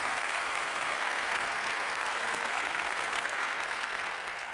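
Theatre audience applauding steadily, fading toward the end.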